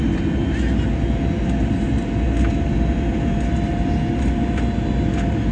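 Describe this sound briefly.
Steady airliner cabin noise during descent: an even, deep rumble of engines and airflow.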